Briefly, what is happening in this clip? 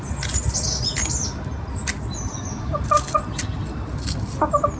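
Bantam hens clucking.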